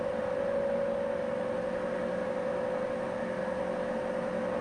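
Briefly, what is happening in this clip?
Vertical milling machine running.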